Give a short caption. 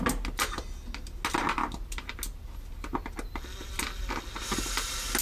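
A brief thump.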